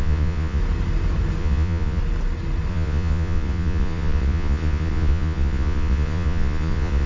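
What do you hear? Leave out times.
Boeing 787-9 Dreamliner cabin noise heard from a window seat: a constant low rumble with a steady engine hum, holding the same pitch and level throughout.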